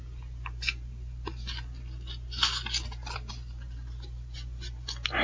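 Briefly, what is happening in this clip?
Soft clicks and rustles of a plastic card sleeve being handled as a trading card is worked out of it.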